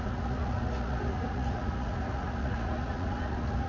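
Steady mechanical hum with a strong low drone.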